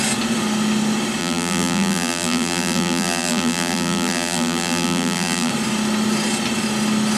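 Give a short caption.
Surface grinder with its spindle motor humming steadily while the abrasive wheel grinds a bevel on a hardened chuck jaw.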